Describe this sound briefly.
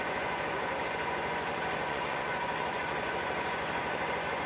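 A boat's engine running loudly and steadily at an even pitch while the boat is under way.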